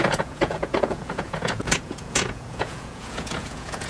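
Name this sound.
wire handling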